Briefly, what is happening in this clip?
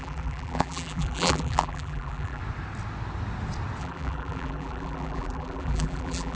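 Handling noise from a handheld phone camera: fingers shifting on the body near the microphone, giving scattered clicks and short scrapes over a steady low rumble.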